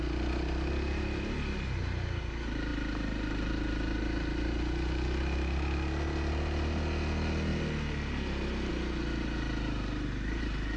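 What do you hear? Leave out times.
Honda CRF250L single-cylinder four-stroke engine running under way, its pitch rising and falling as the throttle is worked.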